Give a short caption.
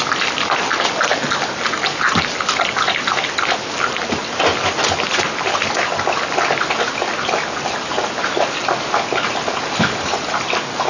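Several six-week-old puppies eating dry kibble from a glass bowl.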